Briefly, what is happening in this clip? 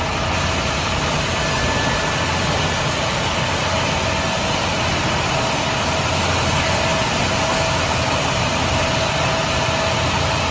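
Car wash machinery running with a school bus's engine idling in the wash bay.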